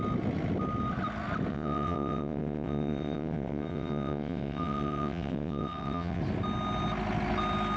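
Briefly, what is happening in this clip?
Komatsu SK1020-5N skid steer's Yanmar four-cylinder turbo diesel running as the machine drives about.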